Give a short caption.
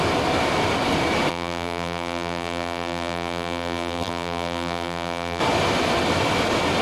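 Steady hum and rumble from an Amtrak Auto Train's Superliner bi-level coaches alongside the platform.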